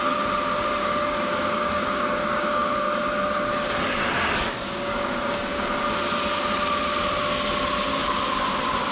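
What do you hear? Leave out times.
Vacuum cleaner running steadily with a high whine and rushing air.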